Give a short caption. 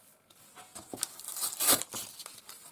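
Thin paper facing being peeled and torn off corrugated cardboard in short, irregular rips, laying bare the ribs beneath.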